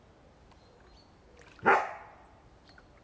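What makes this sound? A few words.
dog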